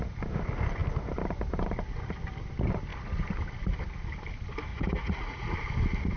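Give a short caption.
Water sloshing and splashing as a Labrador retriever wades through a shallow stony stream, over a steady low wind rumble on the microphone.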